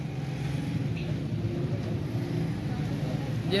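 Indistinct men's voices talking over a steady low hum, with one man's voice coming in clearly near the end.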